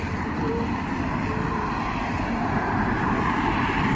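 Road traffic: cars driving past on a multi-lane road, growing louder near the end as a Ford Mustang passes close by.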